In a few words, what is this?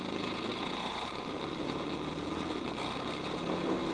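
motorcycle engine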